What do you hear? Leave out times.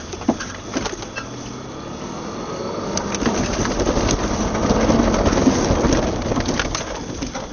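Dashcam audio from inside a moving vehicle: scattered sharp rattles and knocks from the cab over a steady background hiss and a faint constant whine.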